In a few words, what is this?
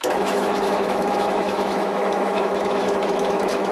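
drill press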